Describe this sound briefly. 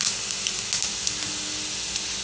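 Whole spices (cumin seeds and cardamom) crackling in hot oil in a steel kadhai: tempering the garam masala.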